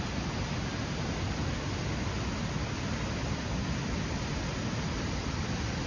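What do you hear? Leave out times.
Athabasca Falls: the Athabasca River pouring over the falls and through the gorge, a loud, steady rush of white water.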